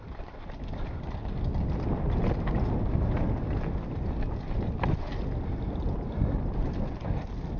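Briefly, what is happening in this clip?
Mountain bike ridden fast over a rocky dirt trail: heavy wind rumble on the GoPro's microphone.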